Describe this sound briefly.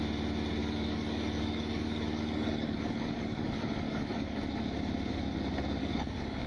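Honda CB1000SF motorcycle's inline-four engine running steadily.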